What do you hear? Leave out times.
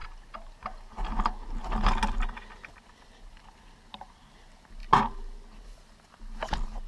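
A hiker's footsteps on stones and dry leaf litter: irregular crunches, scuffs and sharp knocks, with bouts of low rumble on the microphone.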